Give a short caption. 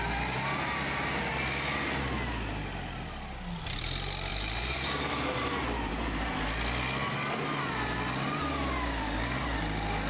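Kubota tractor's diesel engine running under load, its pitch rising and falling again and again as it works the ground.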